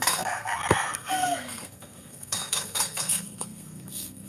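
A chicken clucking, a couple of short falling calls in the first two seconds, among light clicks and knocks.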